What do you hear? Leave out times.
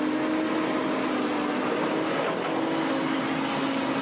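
Hydraulic excavator's diesel engine running under load as it digs, a steady droning hum that shifts a little in pitch.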